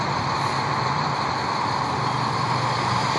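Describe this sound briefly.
A line of school buses running and pulling away one after another: a steady mix of engine and road noise.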